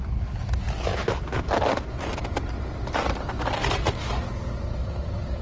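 Footsteps crunching on packed snow and ice, in two short bursts of crunches about a second and about two and a half seconds in, over a steady low rumble.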